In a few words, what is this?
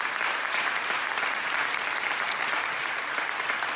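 crowd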